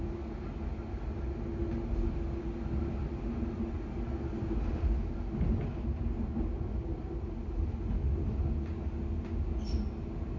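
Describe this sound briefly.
Inside a moving H5 HÉV suburban electric train car: a steady low rumble of the wheels and running gear, with a humming tone that comes and goes.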